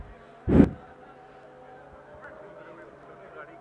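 A single short, loud thump about a second in, over faint background voices.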